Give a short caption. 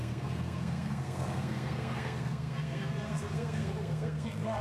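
Several compact demolition derby cars' engines running hard, their pitch rising and falling again and again as they accelerate and reverse, with occasional bangs of cars colliding.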